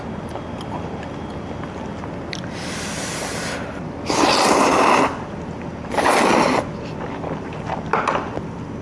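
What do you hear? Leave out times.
A person eating jjamppong (spicy seafood noodle soup).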